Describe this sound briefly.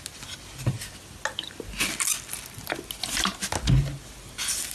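Floam, a pink slime packed with small foam beads, being squeezed and pressed by hand, giving a run of sharp crackles and clicks.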